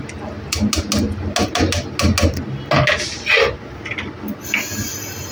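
Scattered light clicks and taps of a steel cooking pot and spoon being handled, thickest about a half to one and a half seconds in.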